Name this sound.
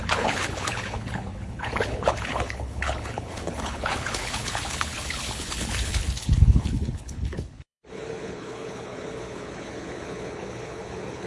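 dog splashing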